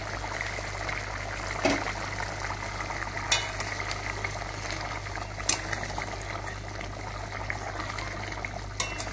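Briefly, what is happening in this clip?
Thick curry simmering and bubbling in a metal kadai while a spatula stirs it.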